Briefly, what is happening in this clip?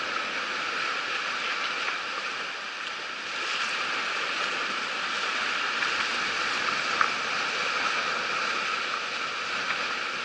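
Sea waves washing and breaking against a rocky shoreline: a steady rushing hiss of surf that swells and eases slightly.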